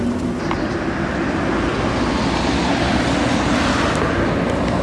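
Road traffic noise: a steady rushing of passing vehicles that swells slightly about two seconds in.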